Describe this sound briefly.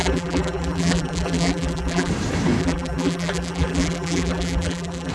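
Freight cars of a CSX train rolling past.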